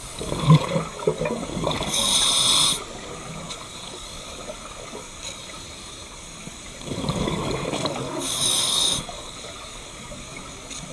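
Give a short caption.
Scuba regulator breathing underwater.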